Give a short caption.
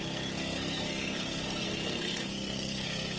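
Angle grinder with a flap wheel running steadily against rusty steel plate.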